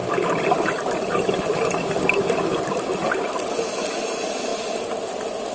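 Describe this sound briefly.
A scuba diver's regulator breathing, heard underwater through the camera housing: long bubbling exhalations alternate with two short hissing inhalations, over a steady underwater hiss.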